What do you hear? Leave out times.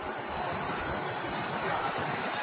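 Twin-screw snack-food extrusion line running: a steady, loud machine noise with a thin high whine over it.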